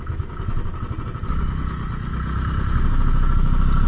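Motorcycle engine running over a rough off-road track, getting louder about one and a half seconds in and again a second or so later.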